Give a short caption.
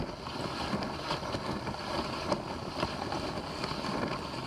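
Dog sled running over a snow trail: a steady rush of the runners on snow.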